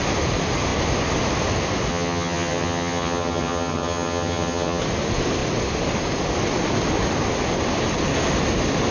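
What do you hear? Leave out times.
Ocean surf breaking against a rocky shore: a steady rushing wash that swells and eases slowly.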